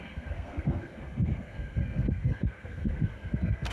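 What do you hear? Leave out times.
Steady low outdoor rumble with faint steady high tones, broken by scattered clicks.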